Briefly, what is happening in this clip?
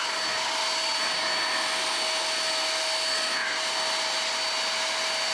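Handheld vacuum cleaner with a crevice nozzle running steadily, a high motor whine over a rush of air, as it picks up bits of leaves and flowers from carpet and upholstery.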